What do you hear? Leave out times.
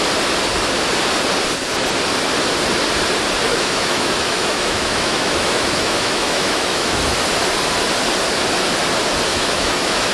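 Steady, even rushing noise of wind and sea on a ship's deck.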